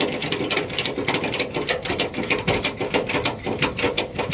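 Ratchet on an 8-point wheel tie-down strap being cranked tight: fast, uneven clicking of the pawl, stopping near the end.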